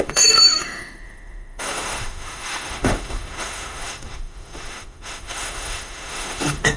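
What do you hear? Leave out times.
Metal clinks and scraping as the exhaust downpipe of a Lancia Delta Integrale is unbolted and worked free under the car.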